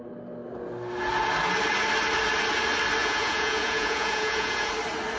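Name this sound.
flow bench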